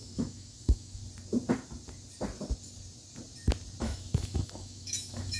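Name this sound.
handling knocks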